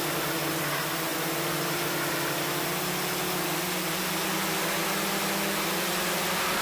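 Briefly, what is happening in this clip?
Hexcopter's six electric motors and propellers whirring in flight, heard close up from the camera on the craft: a loud, steady hum over a rushing hiss.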